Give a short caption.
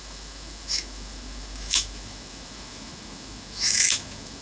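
Scissors snipping the ends of a fringe of white crochet threads short.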